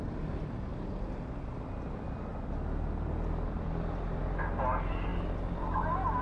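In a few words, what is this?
motor scooter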